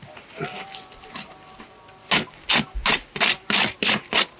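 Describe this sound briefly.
A knife scraping the crust of freshly baked tandoor flatbread. A few scattered scrapes come first.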